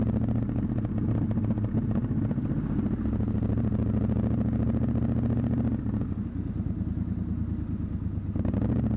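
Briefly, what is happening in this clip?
Triumph Scrambler 1200 XC's parallel-twin engine running at low speed under way.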